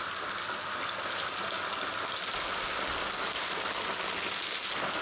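Masala-coated fish pieces deep-frying in hot oil: a steady hissing sizzle, with a few louder surges in the second half as more coated pieces are dropped in.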